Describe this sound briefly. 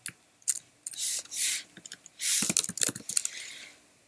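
Computer keyboard keystrokes and clicks, a few at a time with pauses, as text is typed and edited. Several short soft hissing sounds come between them.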